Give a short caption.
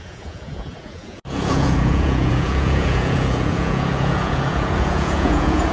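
A motor vehicle's engine running.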